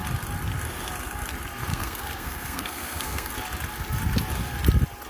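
Wind buffeting the microphone of a bicycle-mounted camera, an uneven low rumble with a louder gust about four and a half seconds in, over the faint riding noise of the bicycle climbing on asphalt.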